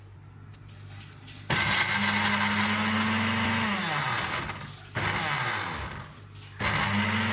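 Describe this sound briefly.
Electric blender grinding green chillies with a little salt and water, run in three bursts, its motor whine falling in pitch as it winds down after the first and last. A few knocks come first, as the jug is handled.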